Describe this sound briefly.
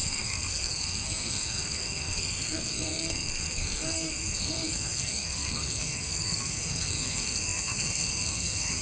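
Evening pond chorus: crickets trilling steadily in several high-pitched bands.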